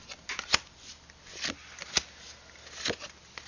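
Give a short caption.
Pokémon trading cards being flipped one at a time off a hand-held stack.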